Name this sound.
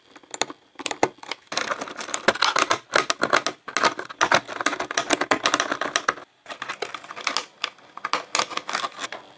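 handling noise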